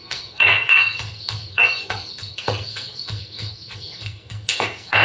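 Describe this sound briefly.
Stone pestle pounding fish and curry paste in a stone mortar, with a metal spoon clinking in the bowl.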